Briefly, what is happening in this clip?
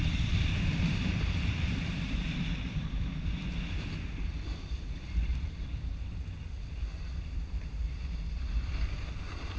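Snowboard sliding and carving on groomed snow: a steady rushing hiss with wind on the microphone.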